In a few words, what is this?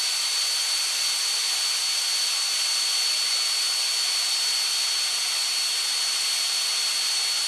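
electric drill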